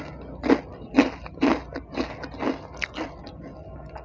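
Close-up chewing of a crunchy snack mouthful, about two crisp crunches a second, growing fainter over the last second.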